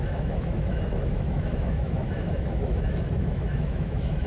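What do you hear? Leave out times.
Steady low rumble of a GO Transit bi-level passenger coach running along the track, heard from inside the car.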